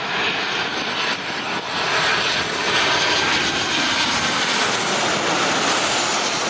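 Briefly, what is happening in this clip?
Jet engines of a Ryanair Boeing 737 on final approach, a whine that grows louder and is loudest as the plane passes low overhead.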